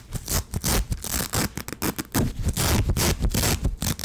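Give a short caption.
Hook-and-loop (Velcro) straps being ripped apart fast and repeatedly, right against the microphone.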